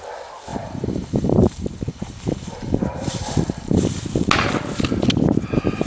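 Footsteps crunching irregularly through dry grass and stubble, with a single sharp crack about three-quarters of the way through.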